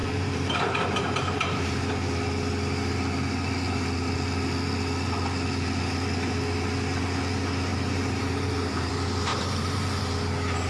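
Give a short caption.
Hitachi hydraulic excavator's diesel engine running steadily, with several short bursts of rapid hammering from its hydraulic breaker.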